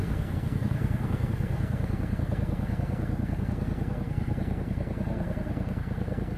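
Motorcycle engine running steadily at riding speed, with road noise; it cuts off suddenly near the end.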